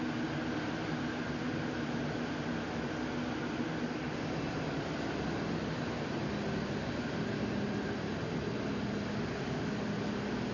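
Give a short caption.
Zinser ring spinning frame running at full speed: a steady, loud machine drone of its spindles and drive motors.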